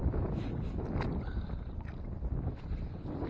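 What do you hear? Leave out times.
Wind buffeting the microphone as a loud, uneven rumble, with scattered knocks and clicks from handling fishing gear on a kayak.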